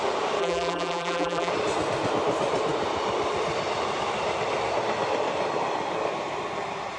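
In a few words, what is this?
passenger train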